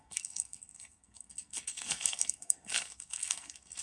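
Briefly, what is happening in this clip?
Small plastic candy wrapper crinkling as fingers pick and pull at it, failing to tear it open.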